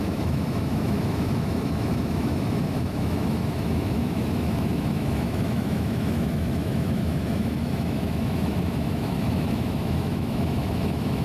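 Steady low cabin noise inside a jet airliner on its descent before landing: engine and airflow noise, even and unbroken.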